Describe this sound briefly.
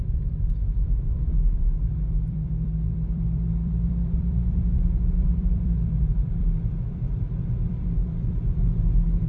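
Car driving slowly on a slushy, snow-edged road, heard from inside the cabin: a steady low rumble of engine and tyre noise.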